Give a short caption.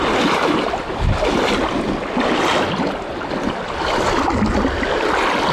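Steady rush of flowing river water, with gusts of wind buffeting the microphone.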